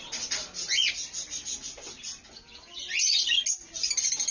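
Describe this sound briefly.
Caged small parrots chirping: scattered sharp, high chirps.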